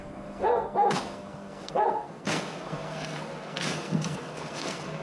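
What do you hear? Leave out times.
Vines and brush snapping and rustling as someone pushes through dense undergrowth.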